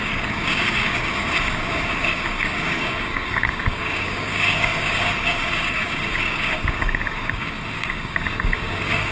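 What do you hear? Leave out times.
Wind rushing over a vehicle-mounted camera's microphone, with steady road and traffic noise from riding along a busy road, and a few short sharp knocks from bumps along the way.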